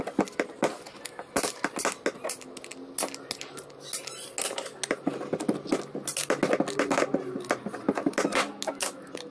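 Aviation tin snips cutting a thin PVC plastic sheet along a curve: a quick, irregular series of sharp snips and clicks as the blades bite and close.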